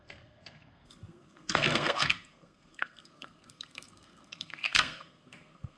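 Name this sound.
boiling pot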